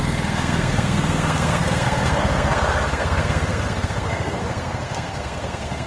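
A small engine running with a steady low pulse, fading away over the last couple of seconds.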